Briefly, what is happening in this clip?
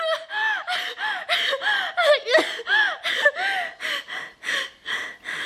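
A high-pitched human voice wailing in long, wavering cries.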